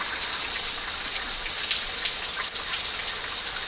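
Small waterfall trickling and dripping off a mossy rock ledge: a steady splashing hiss with a few faint drops.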